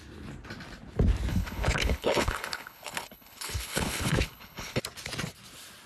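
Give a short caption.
Irregular rustling and crinkling handling noises with a few sharp clicks.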